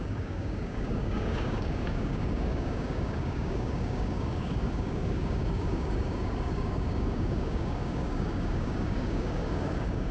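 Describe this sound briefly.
KTM 61 Class diesel multiple unit running past, a continuous rumble of diesel engines and wheels on the track.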